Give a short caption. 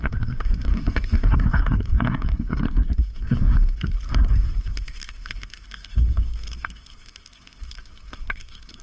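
Underwater water noise on a camera fixed to a wooden speargun as the diver moves: an uneven low rumble and churning with many knocks.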